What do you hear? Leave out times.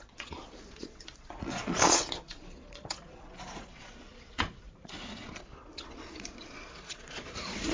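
People biting and chewing into watermelon slices face-first without using their hands: scattered wet bites and mouth sounds.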